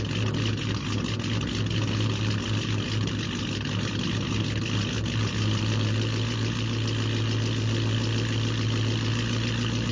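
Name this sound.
car engine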